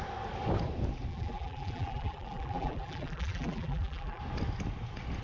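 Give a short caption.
Wind buffeting the microphone of a camera riding on a moving bicycle, a steady low rumble with road noise.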